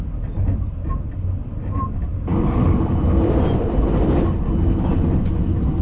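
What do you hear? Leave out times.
Running noise of an electric limited express train heard inside the passenger carriage.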